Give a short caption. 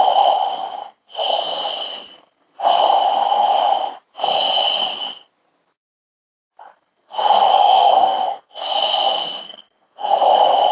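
A man breathing deeply and forcefully through a wide-open mouth as a breathing exercise.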